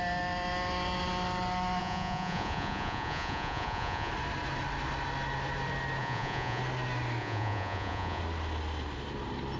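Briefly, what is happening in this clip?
Two-stroke moped engine fitted with a Polini kit and a Boost cylinder head, held wide open on a top-speed run, over a steady rushing noise.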